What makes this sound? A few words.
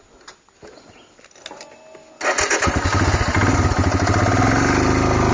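motorcycle engine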